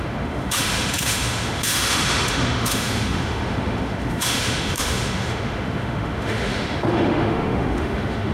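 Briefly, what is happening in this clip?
Honor guard rifle drill: about ten sharp, irregularly spaced knocks and slaps of rifles being handled and struck.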